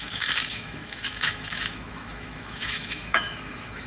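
Metal garlic press crushing garlic cloves into a bowl: a few short squeezing bursts in the first two seconds, then a sharp click a little past three seconds.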